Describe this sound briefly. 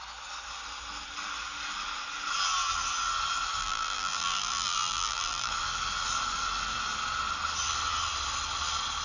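Power tool, most likely an angle grinder, cutting through a steel light pole.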